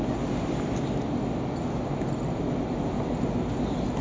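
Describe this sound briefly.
Steady low room noise of a large hall, with a few scattered sharp clicks.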